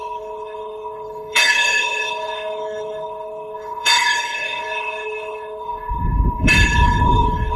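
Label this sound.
bell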